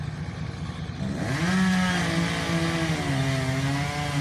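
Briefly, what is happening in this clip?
Chainsaw revving and cutting, its pitch sagging under load in each cut and climbing again as it frees.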